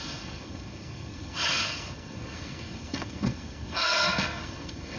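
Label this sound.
breathing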